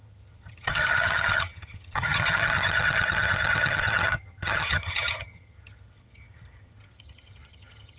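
JG AKS-74u electric airsoft gun firing on full auto: three bursts of rapid mechanical rattle over the gearbox motor's whine, a short one, a long one of about two seconds, then another short one.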